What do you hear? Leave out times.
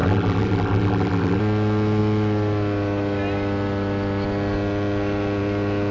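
Light aircraft's piston engine and propeller droning steadily in flight, heard from inside the cockpit.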